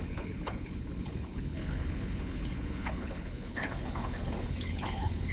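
A steady low rumble of a machine running, with a few short knocks and clicks as the rubber conveyor belt is worked around the steel pulley frame.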